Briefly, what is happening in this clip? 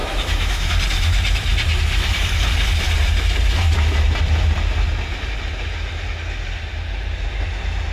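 Passenger carriages rolling past close by, their wheels clattering over the rail joints.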